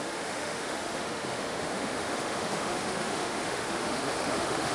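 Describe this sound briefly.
Sea surf breaking and churning against coastal rocks: a continuous rush of foaming water that swells and eases slowly.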